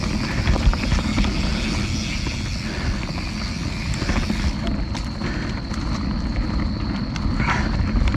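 Mountain bike riding along a dirt trail: a steady rush of tyre rumble and wind noise, with small clicks and rattles mostly in the second half.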